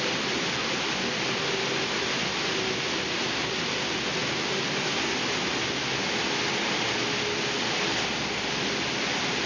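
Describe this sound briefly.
UltraOxibar thermal lance (oxygen burning bar) burning as it cuts open the slag tap hole of a copper smelting furnace. It makes a steady, loud hiss.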